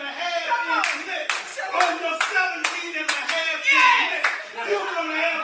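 A man preaching into a microphone, his voice rising and falling, with sharp hand claps about twice a second starting about a second in.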